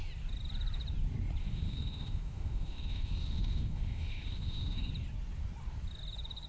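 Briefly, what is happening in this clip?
Outdoor wildlife ambience.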